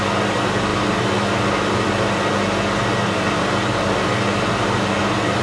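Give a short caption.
Beko WKB 61022 front-loading washing machine in its spin phase: a steady motor hum over the rush of the turning drum.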